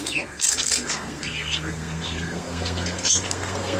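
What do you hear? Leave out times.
Scattered clicks and light metallic taps of hand tools working on a motorcycle's front brake master cylinder as the brake lever is taken off.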